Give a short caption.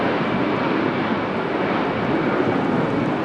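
Airbus A321-213 with CFM56 turbofans on landing approach.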